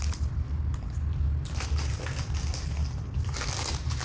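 Plastic grocery packets crinkling and rustling as they are handled and lifted out of a cardboard box, with a burst of louder crinkling near the end, over a steady low hum.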